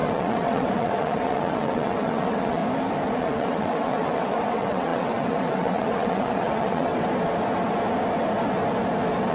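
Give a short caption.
Steady engine drone of the helicopter filming from above, heard from inside the aircraft.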